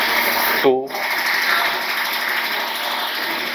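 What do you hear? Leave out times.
Marker pen scratching across a whiteboard as an expression is written out, a continuous run of writing strokes.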